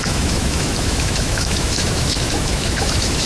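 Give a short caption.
Wild boar chewing and crunching food as it forages with its head to the ground.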